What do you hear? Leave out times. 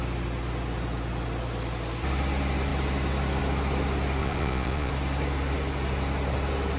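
Komatsu D20P bulldozer's diesel engine running under load as the dozer works, its note shifting in pitch a few times.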